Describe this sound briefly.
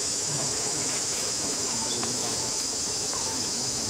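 Steady, high-pitched drone of an insect chorus, even in level throughout, with faint scattered clicks and a few short faint chirps beneath it.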